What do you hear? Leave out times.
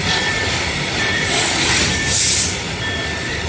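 Freight train of flat wagons loaded with steel coils rolling past, a steady heavy rumble of wheels on rail with scattered clicks.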